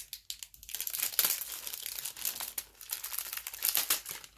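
Clear plastic packaging crinkling and rustling in bursts as an enamel pin on its card backing is worked out of its sleeve by hand.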